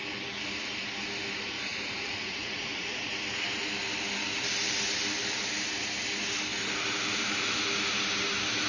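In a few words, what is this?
hot air station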